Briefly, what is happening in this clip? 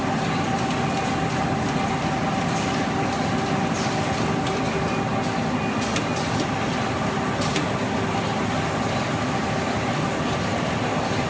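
Automatic handkerchief-tissue folding and packing machinery running: a loud, steady mechanical hum with a few constant tones.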